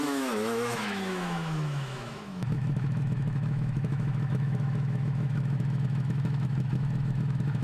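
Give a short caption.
Suzuki RG250 Walter Wolf two-stroke twin. It is first ridden, its revs rising and falling.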